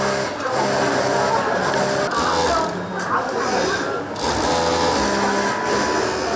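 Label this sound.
sewing machine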